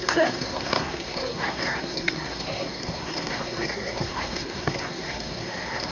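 Insects chirping in an even, high-pitched rhythm of about two chirps a second over a steady high buzz, with faint distant talk behind.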